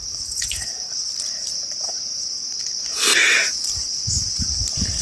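Steady high-pitched insect chorus outdoors, with a few faint clicks, a brief loud rustle a little past halfway, and some low thumps near the end.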